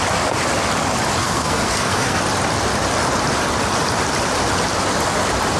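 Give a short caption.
Shallow brook water rushing steadily over rocks and a low spillway.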